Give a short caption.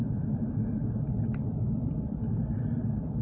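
Steady low background hum in a small room, with a few faint, short clicks from small fishing tackle (hook and rubber stoppers) being handled.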